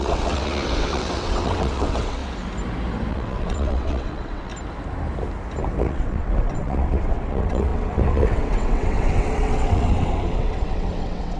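City bus passing close by at an intersection, its engine and tyres growing louder through the second half, over steady street-traffic rumble.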